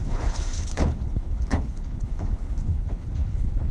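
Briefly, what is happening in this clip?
Wind buffeting the microphone as a low rumble, with scattered knocks, scrapes and crackles as a plastic trash can and its plastic bag liner are handled and tipped over.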